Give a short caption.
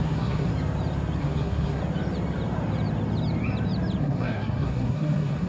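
A brood of baby chicks peeping: many short, high, falling cheeps, overlapping throughout. A steady low rumble runs underneath.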